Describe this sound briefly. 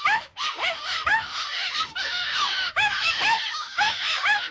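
A young Jagdterrier puppy and a red fox in a wire cage yelping, whining and screeching almost without pause. The calls come fast and high-pitched, wavering up and down.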